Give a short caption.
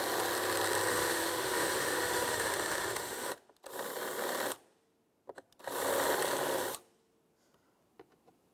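Power drill with a twist bit drilling out the rivets that hold the back cover onto a glove box door.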